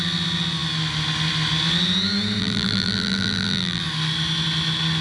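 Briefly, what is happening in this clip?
Quadcopter's electric motors and propellers, heard close up from the camera on the craft.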